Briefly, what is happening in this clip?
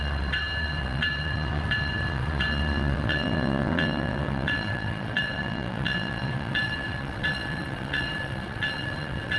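BNSF diesel locomotives passing, engines rumbling heavily.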